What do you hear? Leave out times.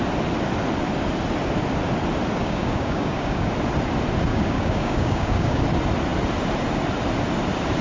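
Fast mountain river rushing over and between granite boulders in small whitewater cascades: a steady, even rush of water.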